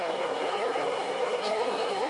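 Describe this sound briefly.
Model trains running on a layout: a steady mechanical whir of small electric motors and wheels on track.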